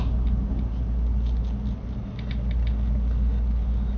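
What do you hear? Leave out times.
Metal offset spatula spreading Swiss meringue buttercream over a sponge cake layer: soft, sticky clicks and ticks as the blade works the cream.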